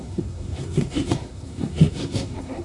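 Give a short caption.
Garlic butter sizzling and crackling in a frying pan with scallion and thyme as it melts.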